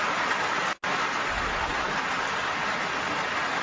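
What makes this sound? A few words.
rain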